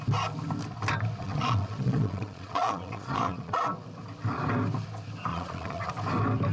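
Gusty wind buffeting the microphone over water noise on a sailing catamaran: a loud, uneven rumble with short crackles throughout.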